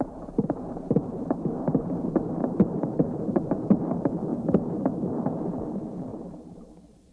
Sound effects > Natural elements and explosions
Fireworks echoing on facades
Fireworks echoing against the facades in my street